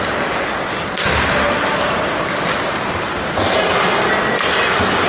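Ice hockey play in an arena: four sharp cracks of puck, sticks or players hitting the boards, one about half a second in and three close together in the second half, over steady crowd chatter.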